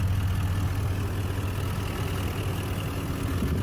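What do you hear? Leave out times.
2018 GMC Sierra 2500 Denali's L5P Duramax 6.6-litre turbodiesel V8 idling steadily and quietly, heard close up under the open hood.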